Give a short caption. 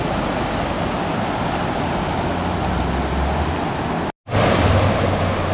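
Mountain river rapids rushing over rocks, a steady wash of white water.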